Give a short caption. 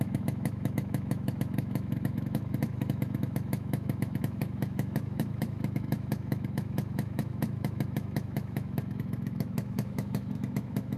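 Yamaha RX 115's two-stroke single-cylinder engine idling steadily, with an even, unbroken beat.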